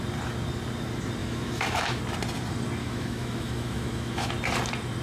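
Red oak acorns clicking and knocking against one another and the metal baking tray as a hand sorts through them: a short cluster of sharp clicks about two seconds in and another near the end. A steady low hum underlies them.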